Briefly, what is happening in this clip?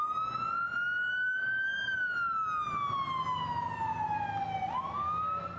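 Fire apparatus siren on wail.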